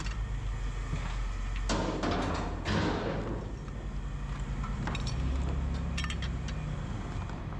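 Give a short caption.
Pieces of scrap metal clanking and clattering as they are handled and tossed, over the steady low rumble of an engine running.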